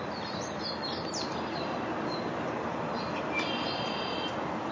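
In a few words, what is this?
birds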